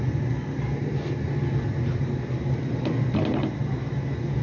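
A steady low hum like a fan or appliance running, with a short burst of clicks and clatter about three seconds in.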